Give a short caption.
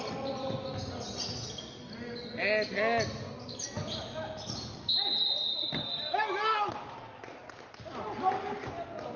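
A basketball bouncing on a hardwood gym floor, with echoing voices from players and spectators in a large hall.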